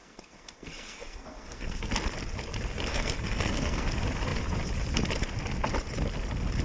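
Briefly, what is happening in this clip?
Transition Patrol Carbon enduro mountain bike riding down a steep dirt-and-rock trail: wind noise on the camera's microphone and tyres on loose dirt, with frequent knocks and rattles from the bike over rough ground.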